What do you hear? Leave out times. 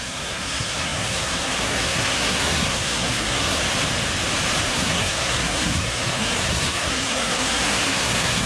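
Kama Merú waterfall in full rainy-season flow: a steady rush of heavy falling water.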